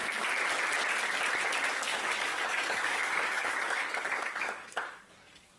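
Audience applauding, then stopping about four and a half seconds in.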